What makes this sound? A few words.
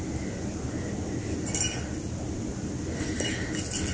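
toy bell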